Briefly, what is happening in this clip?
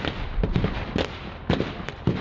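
Sustained battle gunfire from reenactors' blank-firing weapons: rapid shots crackling almost without pause.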